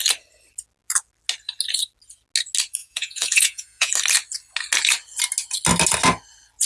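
Scattered sharp clicks and taps of slime pieces being picked out of a clear plastic compartment box, with a louder, fuller burst of handling noise about five and a half seconds in as a block of slime is lifted out.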